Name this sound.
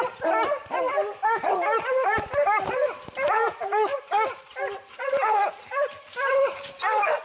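dog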